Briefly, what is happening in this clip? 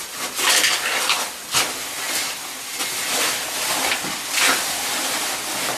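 A caver's suit and gear scraping and rustling against rock while squeezing through a tight gap beside a metal gate, with irregular sharp clinks and knocks as the gear bumps rock and bars.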